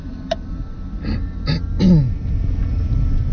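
Cammed 2006 GMC pickup's engine heard from inside the cab, a steady low rumble that grows louder about two seconds in as the truck pulls away. Brief throat and breath noises from the driver cut in around the middle.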